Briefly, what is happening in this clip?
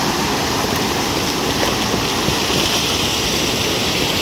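Floodwater rushing past.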